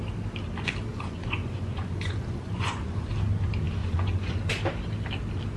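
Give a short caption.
Close-miked chewing of crispy fried egg roll.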